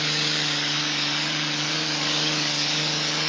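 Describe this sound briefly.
Modified pulling tractor's engine running flat out at a steady high pitch while dragging the weight-transfer sled, with heavy exhaust noise.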